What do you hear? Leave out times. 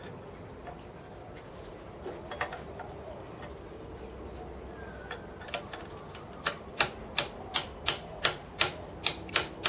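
Small hammer tapping on the headstand casting of a home-built Gingery milling machine to nudge it into alignment with the bedways.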